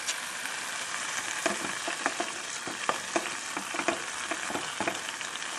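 Chopped mustard greens bubbling and sizzling in an open aluminium pressure-cooker pan. A wooden spatula stirs them, and from about one and a half seconds in it knocks and scrapes repeatedly against the pot.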